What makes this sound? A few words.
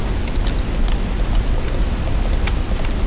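computer mouse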